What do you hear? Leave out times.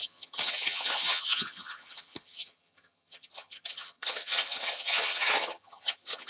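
Trading card pack wrappers being torn open and crinkled by hand, in irregular bursts of rustling with short pauses between.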